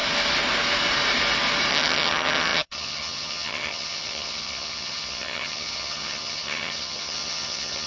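Ultrasonic water tank running, its cavitating liquid giving a steady hiss with faint steady tones under a 72 kHz, 300 W drive. About three seconds in the sound cuts off abruptly and resumes as a quieter, even hiss with brief surges, the tank now driven at 28 + 72 kHz, 450 W.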